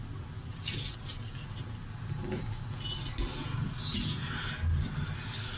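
Paper rustling and creasing as hands fold and press a sheet of paper, in several short scratchy bursts over a faint steady hum.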